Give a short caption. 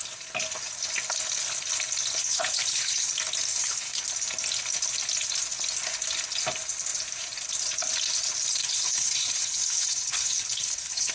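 Spam slices sizzling steadily in a nonstick frying pan, a constant hiss dotted with small spitting crackles. A few sharper clicks come as the slices are turned over with wooden tongs.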